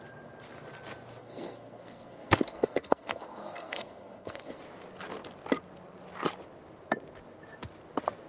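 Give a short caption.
Axe blows splitting logs.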